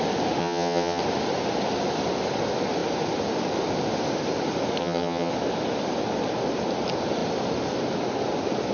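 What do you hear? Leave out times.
River current flowing fast, a steady even wash of moving water.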